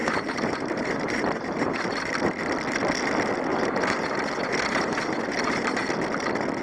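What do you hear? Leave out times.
Steady rushing wind and rolling-tyre noise on a camera mounted on a moving vehicle, even in level with no rise or fall in pitch.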